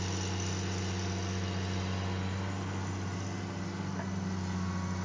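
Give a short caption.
Caterpillar 336D LME hydraulic excavator working in clay, its diesel engine running steadily under load.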